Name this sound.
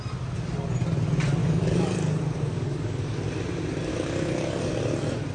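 traffic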